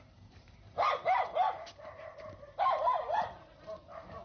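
A dog barking in two quick bunches of several barks each, about a second in and again near three seconds.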